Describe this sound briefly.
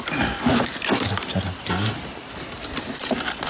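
Irregular knocks, clicks and rustles of a large fish and a nylon gill net being handled against the wooden floor of a small boat.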